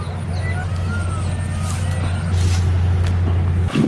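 A steady low rumble that grows louder in the second half and cuts off abruptly just before the end, with faint bird chirps above it.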